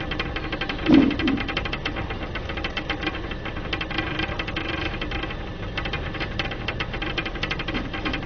storkow: am kanal - the city, the country & me: vibrating electrical pillar box nearby the lock of storkow
vibrating electrical pillar box, two boys throwing stones on the ice of the frozen canal
the city, the country & me: february 26, 2011